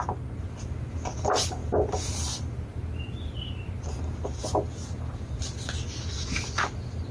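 Sheets of 160 g printed paper being handled and turned over: faint rustles and slides of paper on paper in short clusters, the loudest about one and a half seconds in and near the end.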